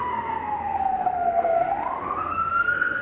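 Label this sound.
siren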